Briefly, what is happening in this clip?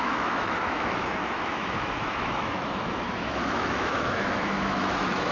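Road traffic on an elevated road bridge.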